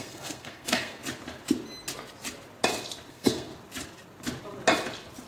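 Wooden spatula knocking and scraping against a stainless steel bowl while mashing a thick date paste with broken biscuit and nuts: irregular knocks, roughly one a second.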